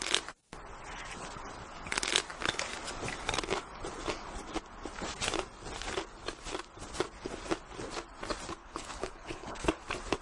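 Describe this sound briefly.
Close-up biting and chewing of hard-frozen ice cream with a crisp black coating: a dense run of small crunching cracks and clicks.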